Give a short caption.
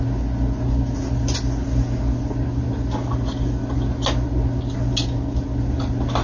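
Steady low hum of a small electric motor turning a rotating display turntable.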